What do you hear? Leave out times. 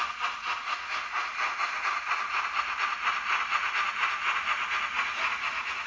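Model steam locomotive sound, as played by a Märklin HO locomotive's onboard sound: a sharp burst of steam hiss.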